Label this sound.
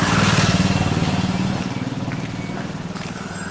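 motorcycle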